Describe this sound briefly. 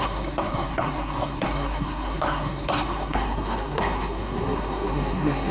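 Chalk writing on a blackboard.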